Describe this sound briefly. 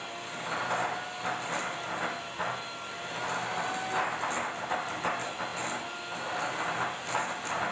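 Electric hand mixer starting up.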